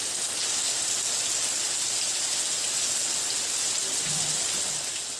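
Steady rain falling on a muddy dirt yard, an even hiss of drops that gets a little quieter near the end.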